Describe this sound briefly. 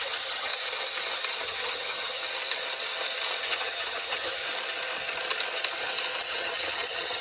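Small geared electric motor running steadily with a whirring, gear-driven hum.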